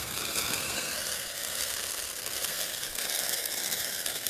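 A sparkler fountain burning with a steady fizzing hiss.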